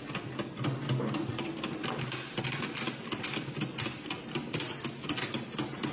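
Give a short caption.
3D-printed plastic tourbillon clock running, its escapement ticking in a quick, even run of sharp plastic clicks.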